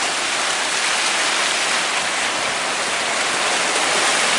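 Ocean surf washing over and breaking against shoreline rocks: a steady rushing hiss of water.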